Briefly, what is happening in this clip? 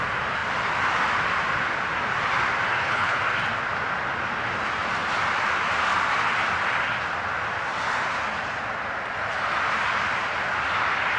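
A Boeing 747's four jet engines at climb power as the airliner climbs away just after takeoff: a steady rushing jet noise that wavers slightly in loudness.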